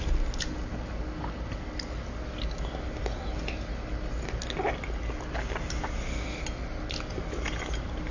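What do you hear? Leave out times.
Close-miked chewing and biting of lemon butter lobster ravioli, with scattered sharp clicks from the mouth and fork.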